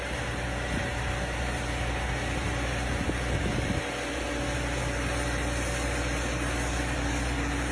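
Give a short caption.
John Deere 6105MC tractor's 4.5-litre four-cylinder diesel running steadily under load while pulling a ripper through the soil.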